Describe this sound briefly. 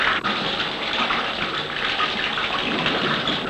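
Steady heavy rain falling on pavement and puddles.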